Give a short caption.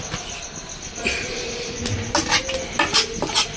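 A metal spoon clinking and scraping against a cooking pot: scattered knocks.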